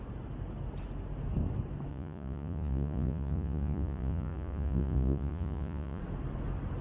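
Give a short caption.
Road traffic on a bridge: a steady low rumble of passing vehicles.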